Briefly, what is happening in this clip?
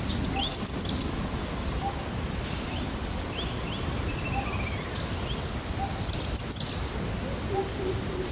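A steady, high-pitched chorus of singing insects.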